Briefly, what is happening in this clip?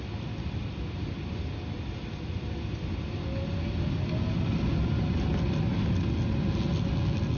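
Boeing 777-300ER's GE90 turbofan engines heard from inside the cabin, spooling up for takeoff. A steady hum first.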